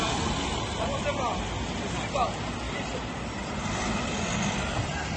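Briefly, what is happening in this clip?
Roadside traffic noise, with cars passing and running nearby and indistinct voices.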